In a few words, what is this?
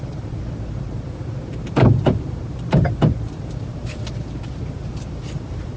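car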